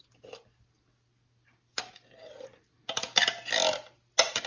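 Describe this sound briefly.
Metal spoon scraping pork and beans out of a tin can into a slow cooker: irregular scrapes and clinks of spoon on can, with wet plops of the beans.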